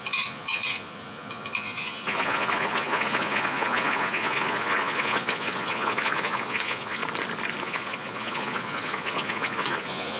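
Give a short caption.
Sauce simmering and sizzling in a stainless steel frying pan as spaghetti and vegetables are stirred through it with chopsticks. A steady hiss runs throughout.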